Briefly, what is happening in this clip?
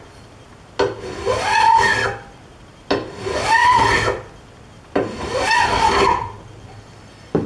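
Hand file pushed in slow, even strokes across the top edge of a metal plate clamped in a bench vise, squaring and smoothing the edge.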